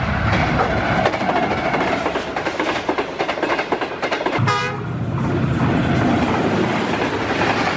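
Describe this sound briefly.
Diesel-hauled passenger trains passing at speed: engine rumble and rapid clatter of wheels over the rails.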